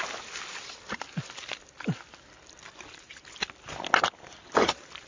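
Hands digging and squelching through thick wet mud, making a string of irregular wet sucking squelches, the loudest about four and five seconds in.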